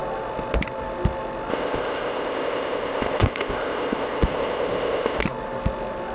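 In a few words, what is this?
computer mouse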